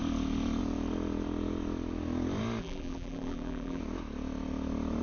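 Off-road trail motorcycle engine running steadily, heard close up from the rider's helmet camera, with a brief rise and fall in revs about halfway through.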